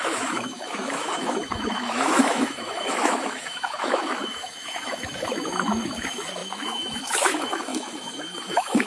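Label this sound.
wading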